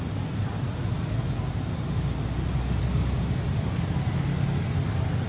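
Steady low rumble of distant motor traffic, an engine-like hum with no clear events.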